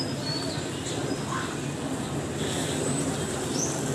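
Street ambience: a steady low engine hum with faint voices and a few high chirps.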